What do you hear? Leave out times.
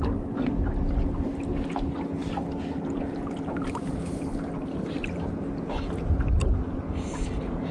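Small waves lapping and ticking against a small boat's hull over a steady low hum.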